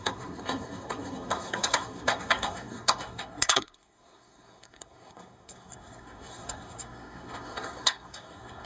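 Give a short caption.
Scattered metallic clicks and clinks of hand work on a steel mower frame, bolts and tools being handled and fitted, over a steady background hiss.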